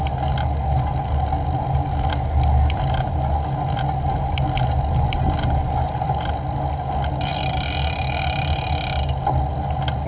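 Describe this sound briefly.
Riding noise from a bicycle on a tarmac road.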